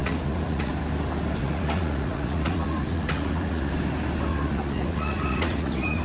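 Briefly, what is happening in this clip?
Steady hum of a Bombardier CRJ1000's rear-mounted jet engines as it rolls along the runway after landing, with a few short bird calls and scattered sharp clicks over it.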